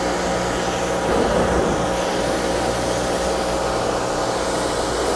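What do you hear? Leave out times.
Rock & Rocker 3000 PSI electric pressure washer running under load: a steady motor hum under the hiss of the 15-degree spray striking concrete.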